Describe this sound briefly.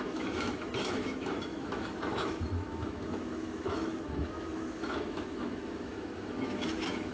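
CAT 320D excavator's six-cylinder diesel engine running steadily under load as it digs, with irregular knocks and clanks from the bucket, linkage and tracks working through soil, stumps and logs.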